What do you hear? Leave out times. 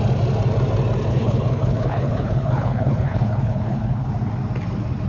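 A vehicle engine idling.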